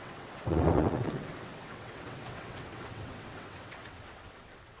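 A thunderclap about half a second in, loud and then slowly fading, over steady rain.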